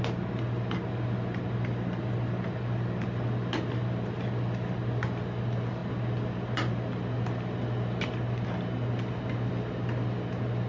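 Metal spatulas working raspberry ice cream base thin on the frozen steel plate of a rolled-ice-cream machine: irregular sharp clicks and light scrapes of blade on metal, the loudest about three and a half and six and a half seconds in. A steady low machine hum runs underneath.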